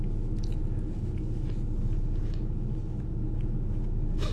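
Paper tissue crinkling and rustling as a man wipes his nose: a few short, scattered crinkles, the loudest near the end.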